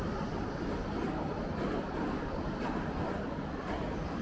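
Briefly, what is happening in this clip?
Metro train running at speed, heard from inside the passenger car: a loud, steady rumble of wheels and running gear.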